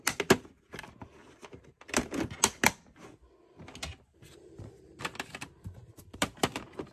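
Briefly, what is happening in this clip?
Hard plastic bead storage trays and their small clear containers clicking and clacking as they are handled, in irregular sharp knocks, while a lid is fitted over a tray.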